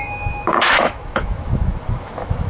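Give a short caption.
Hammer striking a steel shaft used as a drift, knocking a jammed ceiling-fan stator out of its thin cover: several sharp metallic knocks at uneven intervals, some with a brief ring.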